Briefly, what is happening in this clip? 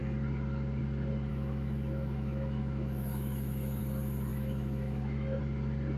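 Kubota D722 three-cylinder diesel of a 1.2-ton mini excavator running steadily at raised throttle while the boom, arm and bucket are worked hydraulically. A faint high hiss comes and goes a few times.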